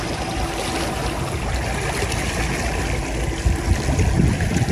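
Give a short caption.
A trolling boat moving slowly over calm water: a steady wash of water along the hull under a low motor hum.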